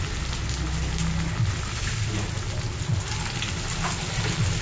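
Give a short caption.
Spring rolls frying in hot oil in a pan: a steady sizzle with many small crackles and pops.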